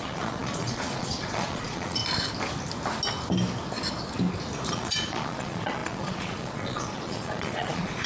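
Spoon and fork clinking and scraping on a ceramic plate, with a small glass dish knocking down onto the table. There are scattered short clinks and taps, the sharpest a little past halfway.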